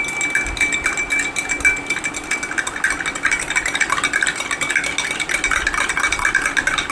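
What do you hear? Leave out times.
A spoon stirring water in a drinking glass, quick continuous scraping and ticking against the glass, dissolving soap shavings in Betadine-tinted water. A thin steady high tone runs underneath.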